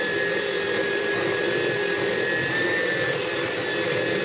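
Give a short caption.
A few faint clicks.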